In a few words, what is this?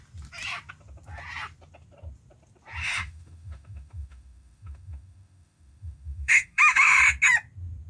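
rooster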